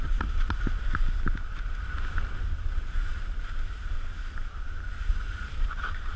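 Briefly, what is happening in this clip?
Skis scraping and hissing over wind-packed snow on a downhill run, with wind rushing over the microphone and a steady high whine underneath.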